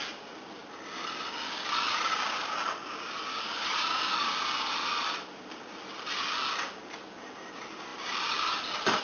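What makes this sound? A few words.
RC car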